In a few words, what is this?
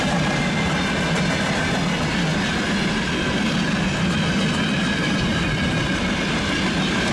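freight train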